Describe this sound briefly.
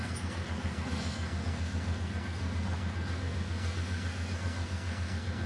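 Freight train of loaded tank cars rolling past close by, the wheels clicking and rattling over the rail joints.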